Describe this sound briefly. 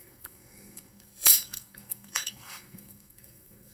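Sharp plastic clicks and snaps from handling a small battery-powered LED motion-sensor lamp: its battery cover and AAA batteries.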